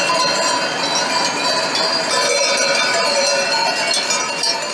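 Many metal bells ringing irregularly, their clear tones overlapping and fading out toward the end.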